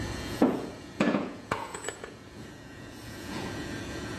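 About four hammer blows on a steel pipe held over the shaft end of a twin-lobe compressor, each a sharp metal clang with a short ring, falling within about two seconds from half a second in. A steady background din runs under them.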